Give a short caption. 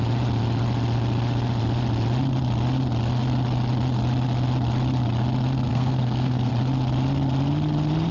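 Nitro V8 dragster engine with open zoomie headers running steadily at low revs.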